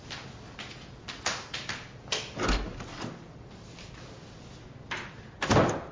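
Footsteps walking away, then a wooden interior door pushed shut, closing with a knock and a latch click near the end.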